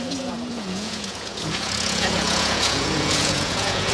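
A motor vehicle engine runs with a steady low rumble that grows louder in the second half, over indistinct voices.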